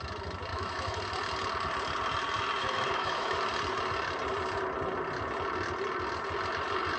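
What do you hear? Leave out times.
Homemade cable winch with a bicycle-wheel pulley running as a load of custard apples comes down the cable.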